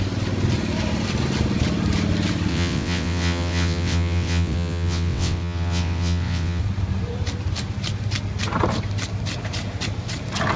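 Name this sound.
knife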